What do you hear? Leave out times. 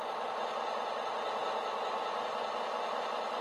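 Scale RC fire truck running with its roof water cannon spraying: a steady mechanical hum made of many even tones.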